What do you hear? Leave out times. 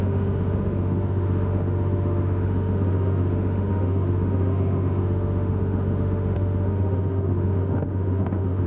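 A boat's engine running steadily at constant speed, a loud, even, low drone.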